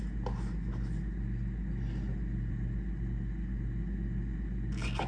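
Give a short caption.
Chef's knife slicing soft rehydrated shiitake mushrooms on a plastic cutting board: about a dozen light, irregular taps and scrapes of the blade against the board.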